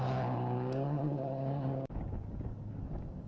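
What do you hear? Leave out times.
Subaru Impreza rally car's engine at full speed passing close by on a gravel stage, its note falling in pitch as it goes past.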